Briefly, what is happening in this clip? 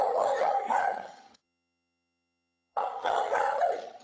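Animal calls.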